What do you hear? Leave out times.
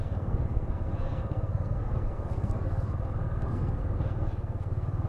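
Bajaj Dominar 250 single-cylinder motorcycle engine running steadily while riding.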